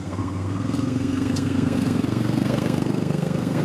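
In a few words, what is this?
vehicle engine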